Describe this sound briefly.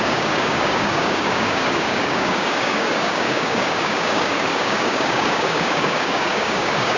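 Steady rushing of a flowing stream, an even wash of water noise that stays level throughout.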